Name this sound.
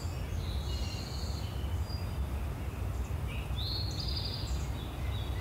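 songbird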